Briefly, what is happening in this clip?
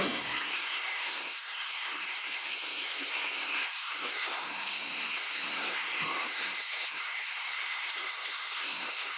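Bauer 20V cordless angle grinder with an abrasive disc grinding steel, working along the folded hem edge of a VW bus door skin to separate the outer skin from the door frame. A loud, steady, high-pitched grind.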